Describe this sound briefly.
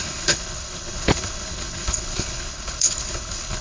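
Bonsai pruning shears snipping leaves and shoots off a Korean hornbeam bonsai: about seven short, sharp snips at irregular intervals.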